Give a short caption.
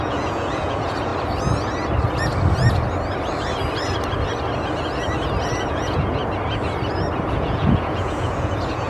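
Dense chorus of many wetland birds calling at once, with many short, overlapping whistled calls and a few louder calls standing out now and then.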